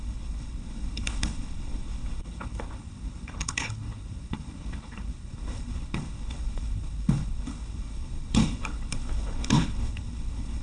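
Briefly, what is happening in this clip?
Plastic LEGO bricks clicking as they are pressed together by hand.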